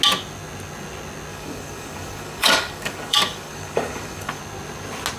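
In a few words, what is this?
switch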